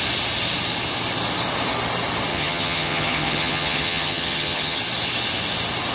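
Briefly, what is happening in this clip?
Oxy-fuel torch flame hissing steadily as it heats a water pump's pulley hub to free it from the bearing shaft.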